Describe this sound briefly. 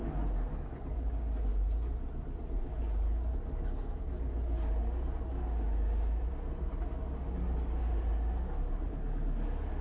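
Kubota tractor's diesel engine running steadily, heard from inside the cab as a deep drone.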